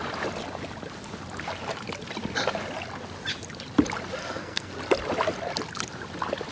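Double-bladed kayak paddle dipping into calm water, with irregular small splashes and drips.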